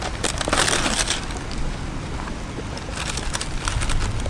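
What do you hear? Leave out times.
Plastic food packaging crinkling and rustling as it is handled and torn open, in two louder bursts about a third and half way through.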